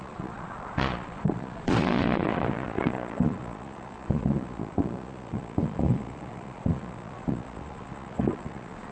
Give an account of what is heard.
Sound effects > Natural elements and explosions
4th July Fireworks
Recording during 4th of July celebrations, sounded kinda like the background of a warzone and came out really cool. Recorded using a Tascam DR-40X
atmosphere, background, background-sound, bombs, fireworks, soundscape, war